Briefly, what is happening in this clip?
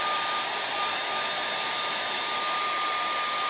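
Handheld hair dryer running steadily, a rush of air with a high whine held at one pitch, drying wet acrylic paint on a canvas.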